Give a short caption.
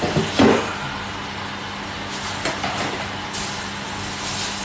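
Kitchenware clattering.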